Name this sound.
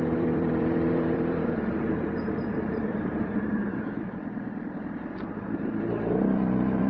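motorcycle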